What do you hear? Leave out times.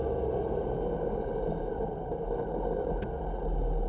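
Honda CB500X's parallel-twin engine running steadily as the motorcycle rides slowly along a paved lane, mixed with steady wind and road noise.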